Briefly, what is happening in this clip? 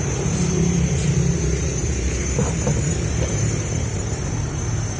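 Steady low outdoor rumble under the constant high-pitched drone of insects.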